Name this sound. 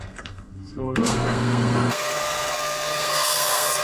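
drill press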